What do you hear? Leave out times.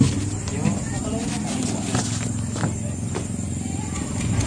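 Handheld phone microphone knocking and rubbing as it is carried around, with scattered sharp clicks, over a steady low hum and faint, indistinct voices.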